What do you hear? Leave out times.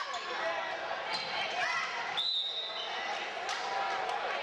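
Echoing gym sound of a girls' basketball game: a basketball bouncing on the hardwood under a steady wash of crowd voices.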